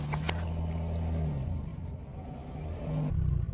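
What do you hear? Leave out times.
A car's engine running low and steady as the car creeps forward over objects.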